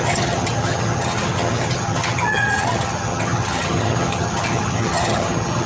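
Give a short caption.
Kitten mewing faintly a few times in short, high calls, over a steady low hum.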